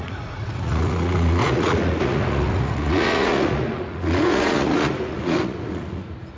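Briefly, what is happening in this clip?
Monster truck's supercharged V8 engine revving hard in repeated surges. Its pitch climbs and falls again and again as the truck is throttled through wheelie stunts.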